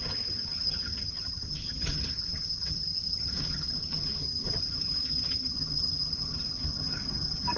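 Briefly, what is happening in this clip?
Chorus of night insects trilling steadily at a high pitch.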